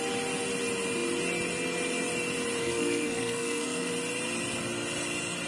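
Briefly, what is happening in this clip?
Angle grinder with a cutting disc running steadily as it cuts through steel reinforcing bar, its whine wavering a little in pitch under load.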